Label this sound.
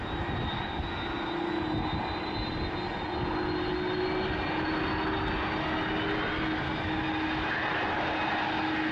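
jet engine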